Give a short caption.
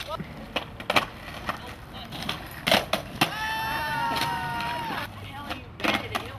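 Skateboards on asphalt: wheels rolling and many sharp pops and clacks of the boards snapping, landing and clattering on the pavement as flat-ground tricks are tried.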